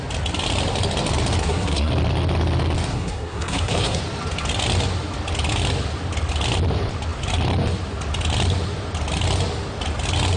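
A supercharged pulling-truck engine idling with a heavy rhythmic lope, pulsing about twice a second like a heartbeat.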